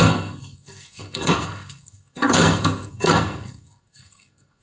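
Gloved hands mixing raw chicken pieces with cornstarch in a bowl: four short scraping, rustling strokes about a second apart, the third the loudest.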